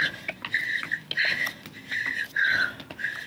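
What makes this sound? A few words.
breathing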